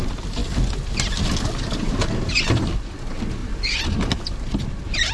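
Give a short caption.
Vehicle cabin noise of slow driving through deep snow: a steady low engine and tire rumble.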